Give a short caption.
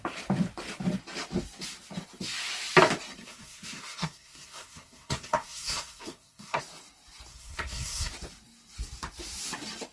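Thin wooden rolling pin rubbing and knocking against a round wooden board as flatbread dough is rolled out, with scattered clacks.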